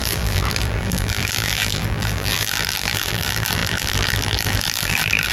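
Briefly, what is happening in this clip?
Crinkly plastic snack wrapper being worked open by hand.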